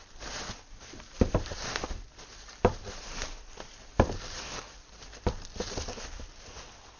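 Bubble-wrap packaging crinkling and rustling as it is unwrapped by hand, with a few sharp clicks now and then.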